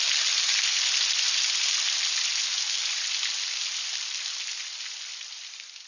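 Steady rain falling on wet pavement: a dense patter of drops that slowly fades, then stops abruptly near the end.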